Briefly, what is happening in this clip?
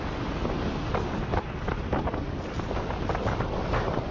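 Wind buffeting the microphone of a handlebar-mounted action camera on a moving electric scooter: a steady low rumble with frequent short crackling gusts.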